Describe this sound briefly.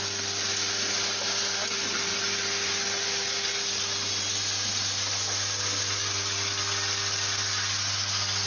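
Automatic MCB-box clamping and screwing machine running, its vibratory bowl feeders giving a steady low buzz over a dense hiss of rattling small metal parts.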